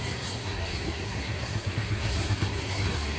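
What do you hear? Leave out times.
Freight train's hopper and covered hopper cars rolling past at track speed.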